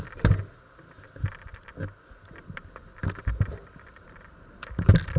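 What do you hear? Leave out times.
Scattered knocks, clatters and scrapes of kitchen things being handled and set down on a wooden counter.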